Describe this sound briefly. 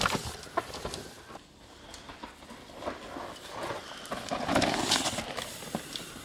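Mountain bike tyres skidding and scrabbling over a loose, dry dirt trail as the rider passes, with knocks and rattles from the bike.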